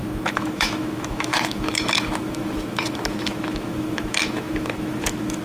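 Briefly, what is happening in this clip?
A small 8 mm wrench clicking quickly as it undoes the clutch-cover nuts on a Stihl 500i chainsaw.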